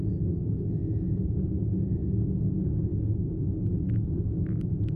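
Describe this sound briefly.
Steady low rumble inside an aerial ropeway cabin as it travels along its haul cables.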